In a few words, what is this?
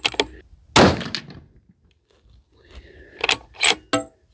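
rifle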